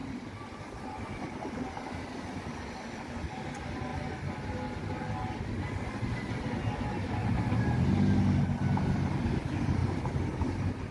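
Road traffic passing close by: car and pickup engines and tyres, loudest as a vehicle drives past about seven and a half seconds in. A faint siren rises and falls in the distance.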